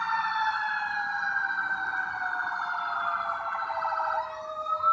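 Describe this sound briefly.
Fire-department vehicle sirens wailing in slow rising and falling sweeps, at times two overlapping.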